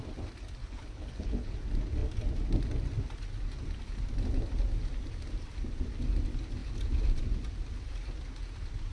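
Steady rain of a thunderstorm, with fine drop ticks over a low rumble that swells and eases.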